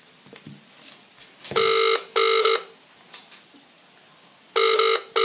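Telephone ringback tone of an outgoing call waiting to be answered: the British-style double ring, "ring-ring", heard twice, about three seconds apart.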